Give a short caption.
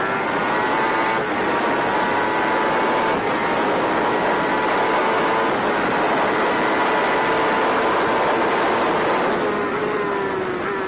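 Sports motorcycle engine under hard acceleration, heard onboard with heavy wind rush.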